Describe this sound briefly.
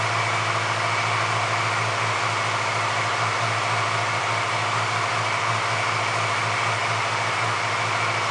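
2006 Yamaha R6's inline-four engine idling steadily, an even hum that holds at a constant level with no revving.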